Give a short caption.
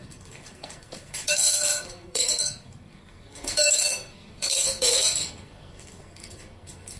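Small pebbles and glass stones dropped into a glass jar, clinking and rattling against the glass and each other. It comes in about seven short bursts with pauses between.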